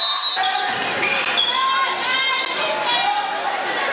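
A basketball bouncing on a hardwood gym floor during live play, with shouting voices from players and spectators in a large gym.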